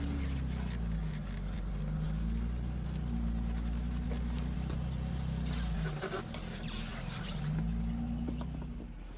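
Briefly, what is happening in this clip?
Hägglunds Bv206 tracked all-terrain vehicle driving over rough ground, its engine running with revs that rise and fall.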